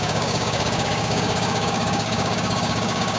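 Diesel engine of a wooden klotok riverboat running steadily under way, a rapid, even chugging, heard from inside the boat's covered cabin.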